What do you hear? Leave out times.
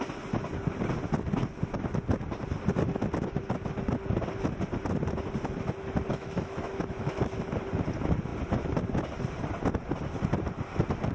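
Heavy wind buffeting on the microphone over the running noise of a 115-series electric train at speed.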